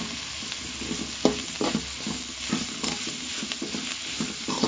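Metal spoon stirring and scraping bitter gourd stir-fry with grated coconut around a metal pan, in irregular strokes that begin about one and a half seconds in, over a steady sizzle of the frying food.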